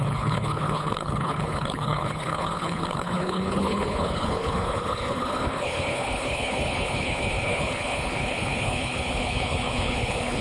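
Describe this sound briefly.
Yamaha FZ6 inline-four sport bike engine running hard on a race track.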